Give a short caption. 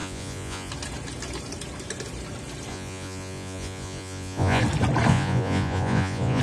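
Consul 13 kg top-load washing machine agitating a load of socks in water, a rhythmic churning swish.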